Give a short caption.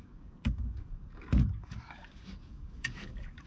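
Knocks and thumps on a metal boat.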